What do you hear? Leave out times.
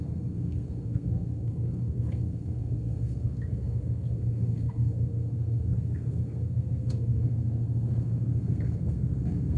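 Small wooden river boat's engine running steadily, a low even hum.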